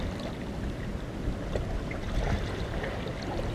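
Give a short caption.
Calm sea water lapping and trickling against the rocks at the water's edge, small irregular splashes over a low steady rumble.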